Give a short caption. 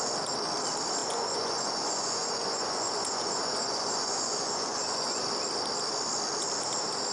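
Crickets trilling in a steady, high-pitched chorus that never lets up, over an even background hiss.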